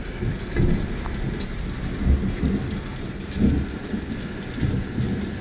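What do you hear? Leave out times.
Thunderstorm: steady heavy rain with low rumbles of thunder.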